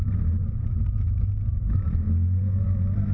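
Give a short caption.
CF Moto Gladiator X8 ATV's V-twin engine running under load as the quad drives over grass and gravel, its pitch rising and falling with the throttle.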